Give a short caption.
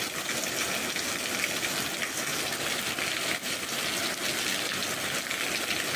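Steady rain: an even, unbroken hiss of falling water.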